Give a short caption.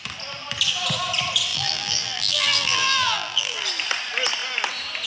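Basketball game in play in a large gym: the ball bouncing on the court, sneakers squeaking, and indistinct voices of players and onlookers, all with a hall echo.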